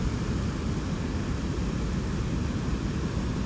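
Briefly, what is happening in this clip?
Zayandeh Rood river water pouring over a stepped weir along a bridge: a steady, unbroken rush of falling water.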